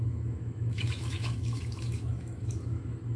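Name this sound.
pouring liquid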